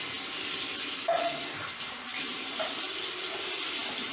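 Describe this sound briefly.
Tap water running into a sink while a metal pot is scrubbed with a sponge and cleanser.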